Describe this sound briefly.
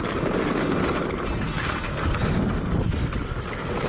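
Trail motorcycle running on a rough mountain dirt trail, with a steady stream of knocks and rattles and wind on the microphone. The rider suspects a crushed bearing.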